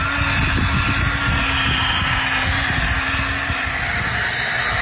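Cordless drill spinning a foam buffing pad against a plastic headlight lens to polish out the haze, a steady whirring hiss.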